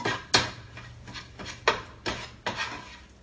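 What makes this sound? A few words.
kitchen utensils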